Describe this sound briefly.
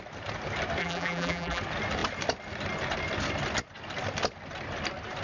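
Small vertical single-cylinder stationary engine running, with sharp beats at uneven intervals over a steady mechanical clatter.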